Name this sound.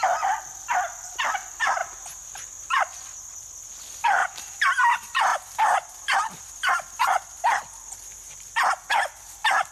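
dog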